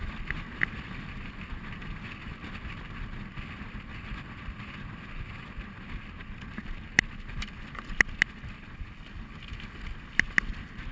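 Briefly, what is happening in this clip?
Mountain bike rolling fast down a dirt forest trail: a steady rush of tyre and wind noise, broken now and then by sharp clacks as the bike jolts over bumps.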